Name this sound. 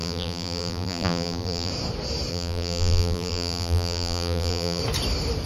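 insects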